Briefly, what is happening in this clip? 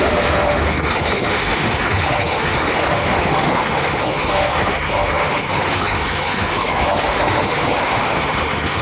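Steady rush of a hovering helicopter's rotor and turbine engines, heard from inside the cabin through the open door.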